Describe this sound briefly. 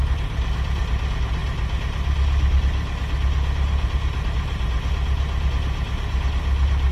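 Heavy diesel engine idling steadily, under a low rumble that swells and fades.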